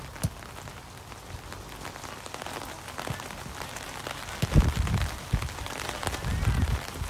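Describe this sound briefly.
Rain falling, a steady hiss with many small drop ticks.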